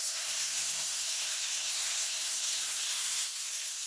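Bosch angle grinder running with its abrasive disc grinding into a steel tube: a steady, loud hiss of disc on metal.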